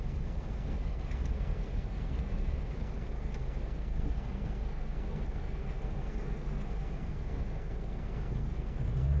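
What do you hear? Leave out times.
Steady low rumble inside a car driving through heavy rain: tyre and road noise on the wet street mixed with rain on the car.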